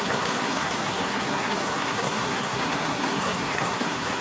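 A small mountain creek running shallow over rocks and woody debris: a steady, even rush of water.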